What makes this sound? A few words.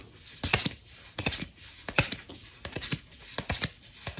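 playing cards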